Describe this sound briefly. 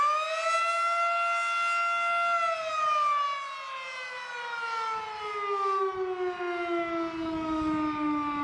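Federal Signal Model 5 electromechanical warning siren sounding a wail.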